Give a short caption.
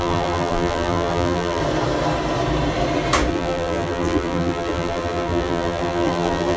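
Sandblast cabinet running, a steady mechanical drone.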